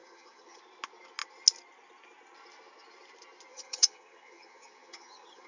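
Small plastic paint pots and a marker being handled: three sharp clicks a little after half a second in and a quick cluster of clicks and knocks around three and a half seconds in, over a steady low hum.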